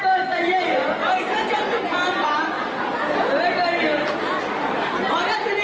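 Speech only: several voices talking over one another, indistinct chatter.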